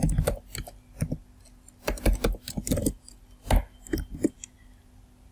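Typing on a computer keyboard: irregular key clicks in short runs with pauses, one key press louder about three and a half seconds in.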